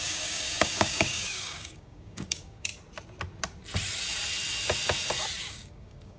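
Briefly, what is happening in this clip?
Small electric screwdriver backing screws out of a laptop's bottom cover.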